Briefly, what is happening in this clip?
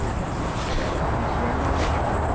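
Insects trilling high and steady in a fast, even pulse, over a low rumble and a few faint clicks.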